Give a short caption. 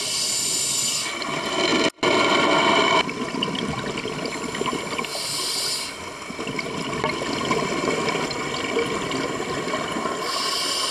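Scuba regulator breathing heard through an underwater camera housing.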